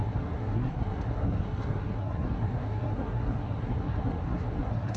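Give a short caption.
Steady low drone of road and engine noise inside the cab of a 2018 GMC Sierra 1500 with the 6.2-litre V8, cruising at highway speed while towing an 8,000 lb travel trailer.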